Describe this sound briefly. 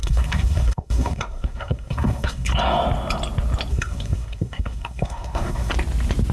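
Close-miked eating sounds: slurping spicy soup noodles and chewing, with many small clicks and taps of utensils.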